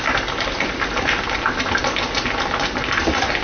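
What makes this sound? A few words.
kitchen knife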